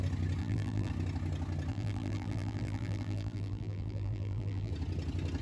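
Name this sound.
truck engine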